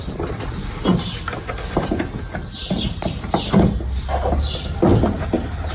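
Sharp plastic clicks and knocks from hands working the car's plastic air intake duct and air filter housing, with one loud snap about four and a half seconds in. Birds chirp briefly in the background.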